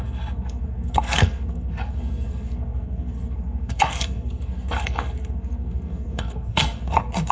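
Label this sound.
kitchen food prep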